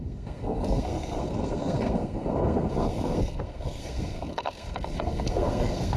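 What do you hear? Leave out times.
BMX bike riding on a concrete skatepark surface: a steady low rumble of the tyres rolling.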